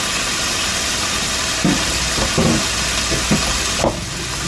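Pork, garlic and freshly added diced onion sizzling steadily in oil in a frying pan. A spatula stirring the food knocks against the pan about five times, loudest about four seconds in.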